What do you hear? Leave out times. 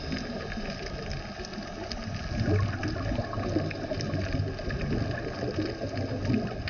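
Underwater sound of scuba diving.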